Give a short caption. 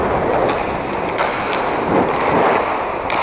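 Inline hockey skate wheels rolling steadily over a plastic sport-court floor, with a few louder knocks and scrapes of sticks and skates.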